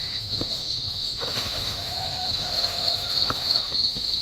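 Steady, high-pitched buzzing of insects with a fast pulsing rhythm, with a few faint knocks and scrapes of a man climbing a tree trunk and a faint long lower note about halfway through.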